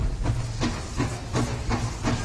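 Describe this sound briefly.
Steam locomotive working a passenger train past at close range: rhythmic exhaust beats over a heavy rumble.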